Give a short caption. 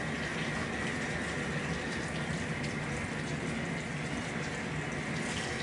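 Water pouring steadily out of the drain plugs of a closed RTIC cooler. The lid is still shut, and its airtight seal holds the water back by suction.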